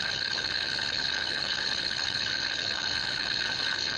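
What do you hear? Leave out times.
JVC JDE2042M10-1 40MB 2.5-inch hard drive's head actuator seeking rapidly under a seek benchmark, a dense, steady, high-pitched chatter.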